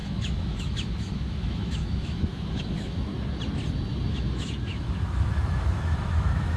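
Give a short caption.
Distant rumble of a TAM Boeing 767's twin jet engines as the airliner taxis.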